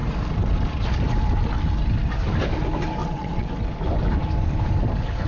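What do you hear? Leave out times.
Small boat's outboard motor idling, a steady low rumble, with wind buffeting the microphone.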